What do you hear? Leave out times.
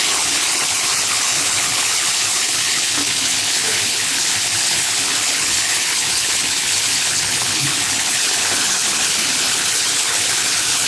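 Masala-coated pearl spot fish (karimeen) frying in hot coconut oil with curry leaves in a nonstick pan, a steady sizzle.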